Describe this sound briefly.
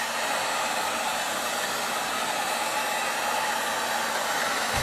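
Heat gun blowing steadily, a rush of hot air over a low, even motor hum, warming a phone's screen to soften its adhesive before the glass is pried off.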